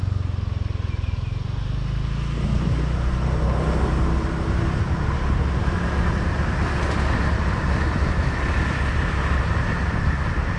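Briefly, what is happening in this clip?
Motorbike engine running steadily while riding, with wind rushing over the microphone.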